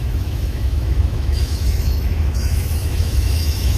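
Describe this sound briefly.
Union Pacific double-stack intermodal train's container well cars rolling past: a steady low rumble of wheels on rail.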